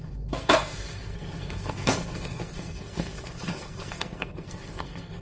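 Wire whisk stirring a thick, bubbling jaggery-and-khuwa fudge mixture in a wok, clicking against the pan a few times, most sharply about one and two seconds in, over a steady low hum.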